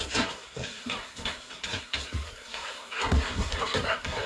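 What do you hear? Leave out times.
Several pit bulls jostling and panting close by, their claws and paws clicking and knocking irregularly on a wooden plank floor, with a few louder thumps.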